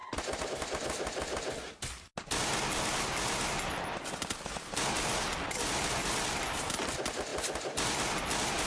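Rapid automatic gunfire from a mobile shooting game, nearly continuous, with a short break about two seconds in.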